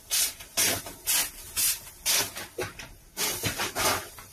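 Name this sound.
spray bottle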